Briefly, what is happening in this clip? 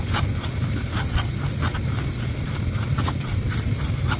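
Wooden spatula stirring and folding a thick, sticky glutinous rice and coconut milk mixture in a stainless steel pan.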